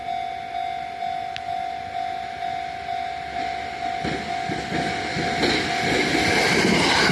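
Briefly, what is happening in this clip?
Japanese level-crossing warning bell sounding in a steady pulsing ding-ding.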